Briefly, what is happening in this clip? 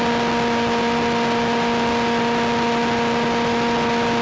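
Steady static hiss with a constant, unchanging hum underneath, as heard on the audio channel of an FPV video feed.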